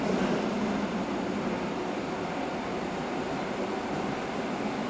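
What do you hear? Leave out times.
Inside a subway car as the train runs on from a station into the tunnel.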